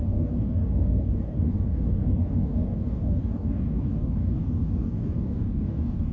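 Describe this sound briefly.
Steady low rumble of a pickup truck cruising at road speed, heard from inside the cab.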